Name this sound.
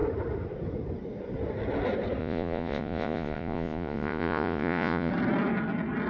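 aircraft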